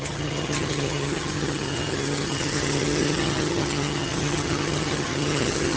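Steady road traffic: motor scooters and cars running along the street, a continuous low rumble with no single standout event.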